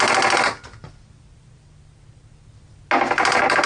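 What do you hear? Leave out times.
Two loud, fast mechanical rattles.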